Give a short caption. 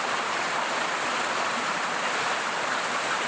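Creek water flowing, a steady rushing sound.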